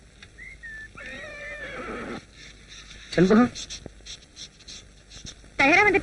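A horse whinnying: one quavering call starts about a second in and lasts over a second. Two short, louder cries follow, one mid-way and one at the end.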